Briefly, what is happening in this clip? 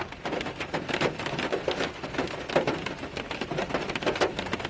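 Rain pattering densely on a car's windshield and roof, heard from inside the car as many small irregular taps.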